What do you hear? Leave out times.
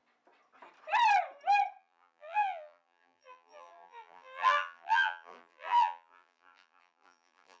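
Dog whining and yelping in excitement, expecting to go out.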